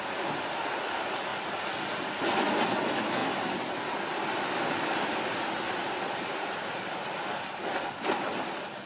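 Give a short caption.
Sea waves washing in.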